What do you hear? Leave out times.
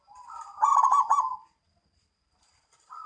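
Zebra dove (perkutut) of a local strain cooing.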